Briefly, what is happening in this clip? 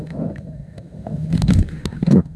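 Muffled underwater sound picked up by a camera held below the surface while snorkeling: low rumbling water movement that swells and fades, with scattered sharp clicks and knocks.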